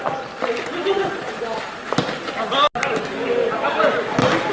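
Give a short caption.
Footballers calling and shouting to each other during a small-sided passing drill, with the thuds of the ball being kicked. The sound drops out for an instant several times where the footage is cut.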